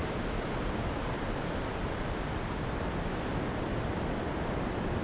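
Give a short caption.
Surf breaking and rolling in on a sandy beach from a choppy sea, a steady rush of noise, with some wind rumbling on the microphone.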